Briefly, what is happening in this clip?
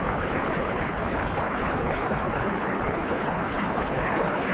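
Whitewater rapids rushing steadily.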